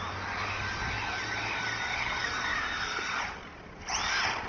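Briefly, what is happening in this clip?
Wltoys A959 4WD RC buggy's electric motor and drivetrain whining as it runs at speed along the asphalt.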